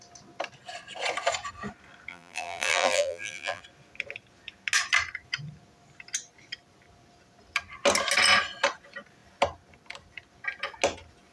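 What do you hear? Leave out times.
Small plastic and metal parts of a toy train engine being handled and fitted together by hand: scattered sharp clicks and taps.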